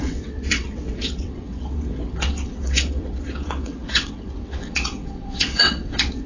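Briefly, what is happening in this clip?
A person eating kimchi stew and rice with a metal spoon: soft chewing and mouth noises throughout.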